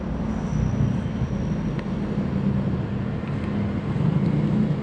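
Steady low rumble of running vehicle engines and street traffic, with a couple of faint clicks.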